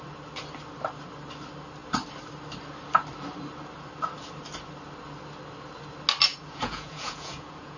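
Dishes and utensils clinking now and then as they are washed by hand in a kitchen sink, over a steady low hum, with a hiss rising near the end.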